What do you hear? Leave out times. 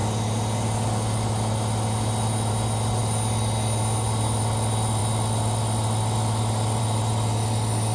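A machine running with a steady low hum and a faint high whine, unchanging throughout.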